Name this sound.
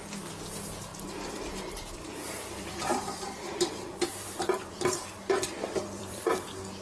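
mixing bowl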